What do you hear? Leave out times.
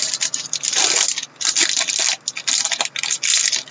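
Plastic and foil wrapping of a sealed hockey card pack being torn open and crinkled by hand.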